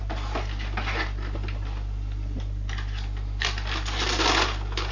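Cardboard shoebox being opened and its tissue paper rustled, with a few light knocks at first and a loud rustle about three and a half to five seconds in, ending on a sharp click. A steady low hum runs underneath.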